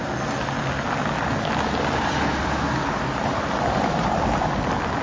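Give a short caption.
Trams running on city street track: a steady rolling rumble from wheels on rails.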